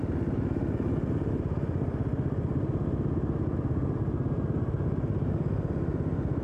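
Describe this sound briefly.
Motorcycle engine running steadily under way, recorded onboard the rider's own bike, with no pauses or big changes in level.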